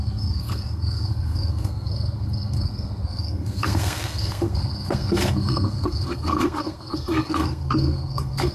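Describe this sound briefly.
Crickets chirping in a steady, even pulse over a faint low hum, with faint intermittent scraping and clicking of a tool on wood as dried glue is scraped off a wooden chair leg; one short louder scrape comes late on.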